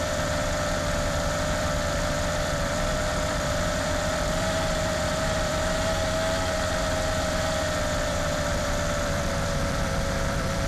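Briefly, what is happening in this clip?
Latrax Alias quadcopter's motors and propellers, heard close up through its onboard camera: a loud, steady high whine in flight.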